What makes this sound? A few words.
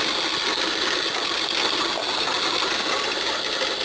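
model drilling rig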